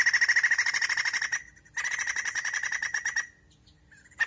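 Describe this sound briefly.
White-crested laughingthrush singing loudly.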